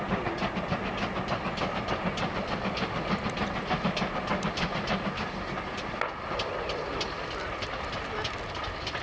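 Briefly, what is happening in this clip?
Steam train running by.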